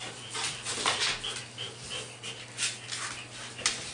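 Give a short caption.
Large shaggy dog panting hard and fast during rough play-wrestling, with scuffling and bumping against a dog bed and floor.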